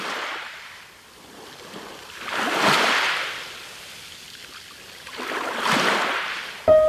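Ocean surf washing onto a beach: three waves swell and fade, about three seconds apart. A piano starts playing near the end.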